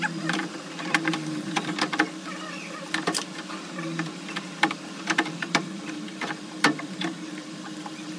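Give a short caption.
Plastic cabinet parts of a top-loading washing machine being handled and unclipped: scattered clicks and knocks over a steady low hum.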